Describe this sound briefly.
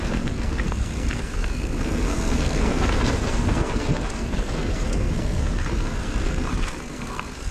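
Mountain bike riding fast down a dirt singletrack: steady wind rumble on the microphone and tyre noise on dirt, with the bike rattling and clicking over bumps.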